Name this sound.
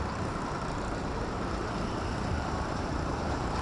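traffic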